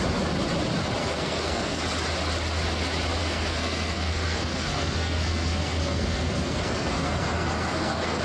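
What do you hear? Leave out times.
Small waves lapping and washing up onto a sandy shore, a steady rushing wash.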